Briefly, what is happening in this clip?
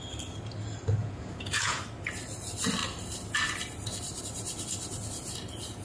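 Brush bristles scrubbing a circuit board.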